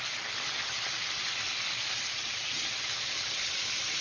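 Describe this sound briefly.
Chicken breast pieces sizzling in hot oil in a ridged grill pan, a steady frying hiss.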